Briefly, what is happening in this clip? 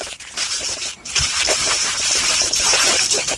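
Gloved hand rubbing and scraping dry bath-bomb powder (baking soda and citric acid) around a stainless steel bowl: a gritty rustling with small scrapes against the metal.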